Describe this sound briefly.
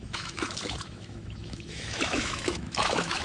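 A hooked largemouth bass splashing and thrashing at the surface beside a kayak as it is reeled in, in several separate bursts of splashing.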